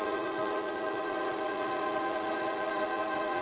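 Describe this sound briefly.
Locomotive air horn sounding a multi-note chord in long blasts with two short breaks, a warning for a road grade crossing ahead.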